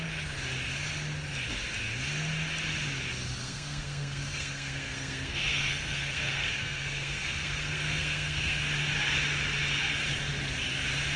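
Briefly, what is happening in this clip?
Jet ski engine running under way.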